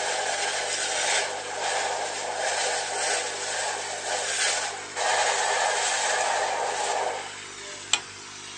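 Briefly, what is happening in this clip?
Electric heat gun running, blowing hot air.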